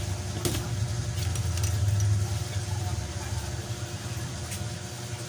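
A steady low hum, with one sharp click a little under a second in and a few faint ticks after it, as a thin metal pry tool works along the seam of a Samsung A10s's plastic back cover.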